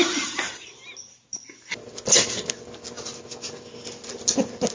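A single sharp knock, then a low steady hum with faint small sounds from two kittens feeding from a bottle, growing busier near the end.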